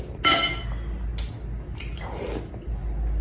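A spoon strikes a soup bowl once with a sharp clink that rings briefly, among softer eating sounds.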